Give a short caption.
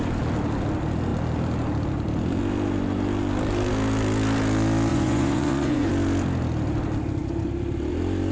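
Dirt bike engine running hard while being ridden, its pitch climbing and dropping again and again with the throttle.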